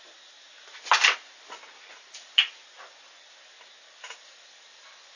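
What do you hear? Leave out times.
Small cups, a glass and a bottle clinking and being set down on a wooden table: a handful of separate clinks and knocks.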